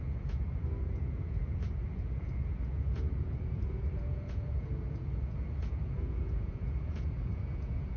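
Loud, steady low rumble inside the passenger car of a Kamome Shinkansen (N700S) running at speed through a tunnel, with faint clicks every second or so.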